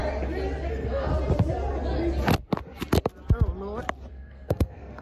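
Chatter of several voices in a large indoor room, followed in the second half by a run of sharp clicks and knocks.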